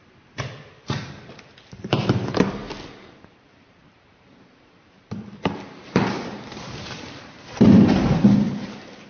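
Cardboard box being handled and shifted: a few knocks and scraping rustles in irregular bursts, the loudest a little past the middle.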